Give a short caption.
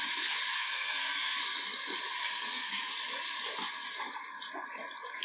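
Water from a salon shampoo-basin hand sprayer spraying steadily through wet hair and splashing into the basin.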